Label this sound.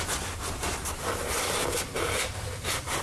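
wiping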